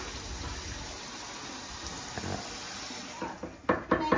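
Tap water running steadily into a sink while vegetables are rinsed under it. Near the end the hiss gives way to a run of sharp knocks: a wooden pestle pounding grains in a mortar.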